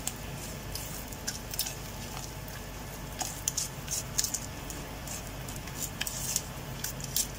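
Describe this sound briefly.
Spatula stirring thick chocolate batter in a glass bowl: faint squishing with light, irregular clicks as it scrapes the glass, over a faint low hum.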